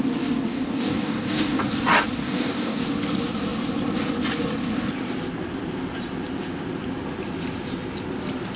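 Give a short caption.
Simmering sauce bubbling over a steady low hum, with the odd clink.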